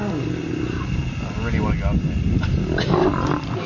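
Lions growling and roaring in a fight, with people's voices over them.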